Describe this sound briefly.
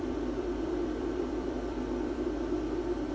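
Electric blower fans of Gemmy Airblown inflatable ghosts running steadily, keeping them inflated: an even, unchanging hum with a hiss over it.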